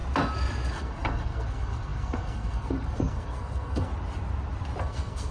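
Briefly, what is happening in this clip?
Metal clicks and knocks as an Endless MONO6 monoblock racing brake caliper is worked loose off the brake disc by hand.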